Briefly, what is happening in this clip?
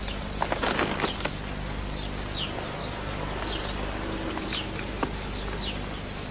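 A kitten rustling a paper sack.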